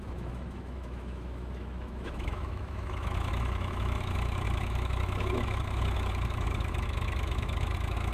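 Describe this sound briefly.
Diesel tractor engine running under heavy load as it strains to pull a loaded trailer out of soft soil, with a steady low rumble.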